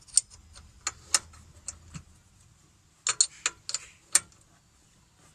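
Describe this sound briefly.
Open-end spanner clicking against the carburetor's flange mounting nuts and metal as the two nuts are tightened evenly: a string of irregular sharp metal clicks.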